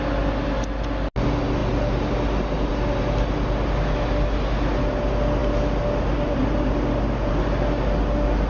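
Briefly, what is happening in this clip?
Diesel engines of a CrossCountry Class 170 Turbostar multiple unit running as it moves slowly along the platform, a steady drone with two held tones.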